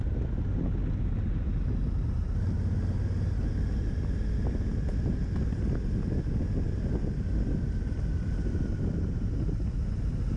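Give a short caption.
Wind buffeting the microphone of a camera on a Honda Africa Twin riding a gravel road, as a steady low rumble, with the motorcycle's engine running underneath.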